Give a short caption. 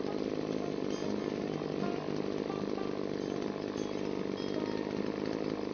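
Engine-powered brush cutter running steadily, its small engine holding an even speed.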